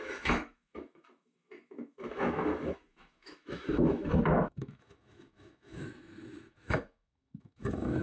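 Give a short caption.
A foam shower curb being cut and handled: a string of short cutting, scraping and knocking sounds.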